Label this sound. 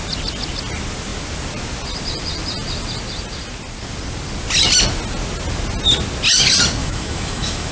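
birds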